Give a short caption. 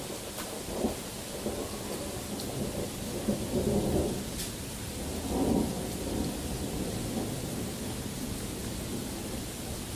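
Rolling thunder.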